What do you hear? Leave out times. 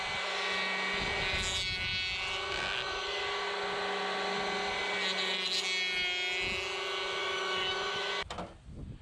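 Cordless electric hand planer running with a steady whine as its cutter head shaves a rough-sawn wooden joist. It takes down a spot that is a little over 3 inches thick so the joist fits its 3-inch notches.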